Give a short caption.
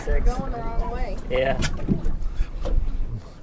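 Wind buffeting the microphone on an open boat, a steady low rumble, with indistinct voices talking over it.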